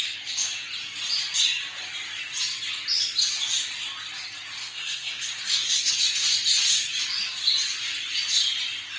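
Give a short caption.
Budgerigars chattering and warbling, a dense run of short, high, overlapping squawks and chirps from several birds.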